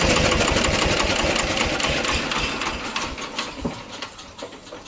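26 HP single-cylinder diesel engine driving an air compressor, running and then winding down to a stop: its firing beats slow, spread apart and fade over the last two seconds.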